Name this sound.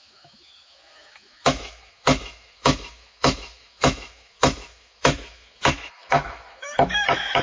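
chopping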